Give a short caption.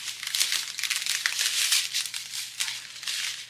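Plastic packaging of diamond-painting drill bags crinkling and crackling as it is handled and folded, in a continuous run of irregular rustles.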